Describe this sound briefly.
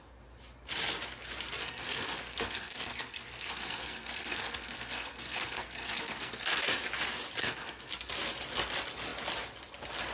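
Rustling and close-packed clicking of plastic parts and packaging being handled, with sharper clacks now and then, as a lawn mower's grass-catcher bag and its frame are fitted together.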